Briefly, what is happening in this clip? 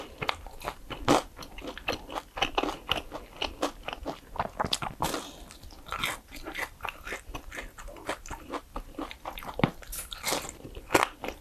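Close-miked eating sounds: a person biting and chewing desserts, with frequent irregular crunchy clicks.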